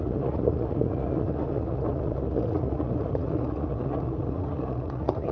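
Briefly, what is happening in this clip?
Steady low rumble of a bicycle rolling over rough, patched asphalt.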